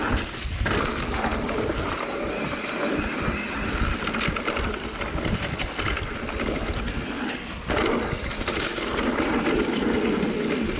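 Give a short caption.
Mountain bike riding down a dirt forest trail: tyres rolling over dirt and leaves and the bike rattling over the rough ground, with wind buffeting the microphone.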